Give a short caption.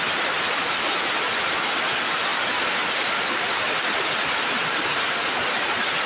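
Putna waterfall: water falling in a steady, unchanging rush, brightest in the hissy middle-to-upper range.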